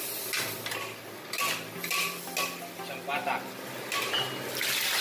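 Metal tongs and spatula clinking against a plate and the wok while a boiled pork hock is lifted, then a loud sizzle bursts from the hot oil about five seconds in as the pork hock goes into the wok to deep-fry.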